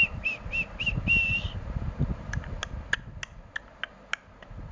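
Seven short, high whistled notes in quick succession, the last one held a little longer, followed by about seven sharp clicks spaced evenly about a third of a second apart.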